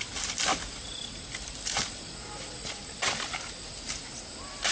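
Four sharp, separate strikes on wood, spaced a little over a second apart, the third the loudest, as timber is worked with a hand tool during building.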